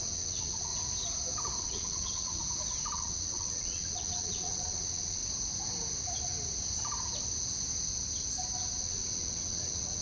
橫山鄉沙坑農路, Hsinchu County - a variety of birds sound
Morning in the mountains, forest, a variety of birds sound, Zoom H2n MS+XY
Hsinchu County, Taiwan, 12 September 2017, 07:38